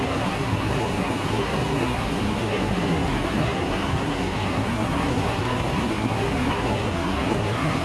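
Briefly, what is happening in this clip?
Flexwing microlight trike in cruise flight: its engine and pusher propeller run under a steady, loud rush of wind over the microphone.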